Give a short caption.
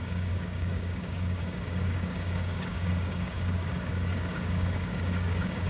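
A Chinese-made tracked rice combine harvester runs while cutting rice, its engine humming low with an even pulse.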